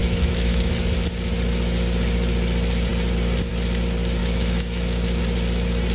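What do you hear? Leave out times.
Stick-welding arc with a 7018 electrode crackling and sizzling steadily on steel, over a steady low hum.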